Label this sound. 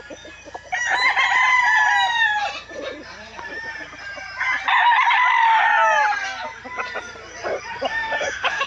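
rooster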